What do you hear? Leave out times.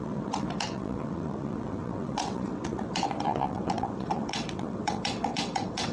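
Typing.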